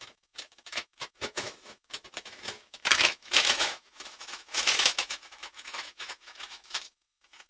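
Packaging rustling and crinkling with small clicks and taps as wrapping is taken off a new acoustic guitar; the rustle is loudest in two spells around the middle and stops about a second before the end.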